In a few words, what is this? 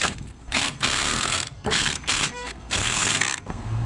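impact driver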